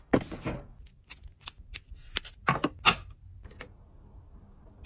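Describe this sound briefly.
Hands handling and arranging skincare packaging.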